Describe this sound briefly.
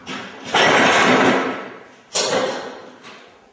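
Strongman lifting and carrying a 365 kg yoke.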